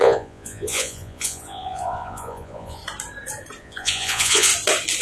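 Hands handling and opening a cardboard earphone retail box: scattered light clicks and rustles of the packaging, growing into denser crinkling near the end.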